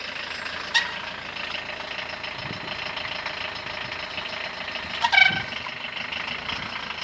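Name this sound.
bicycle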